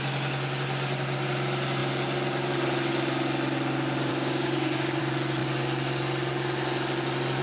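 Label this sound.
tractor engine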